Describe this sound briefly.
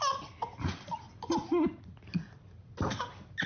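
Baby laughing and giggling in short bursts, with babbling between.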